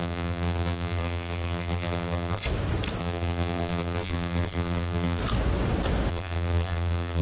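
Several sharp, crisp clicks spread over a few seconds as raw palm heart dipped in red chili sauce is eaten, over a steady outdoor hiss; near the end, a man's short loud hummed 'mmm' that drops in pitch as it stops.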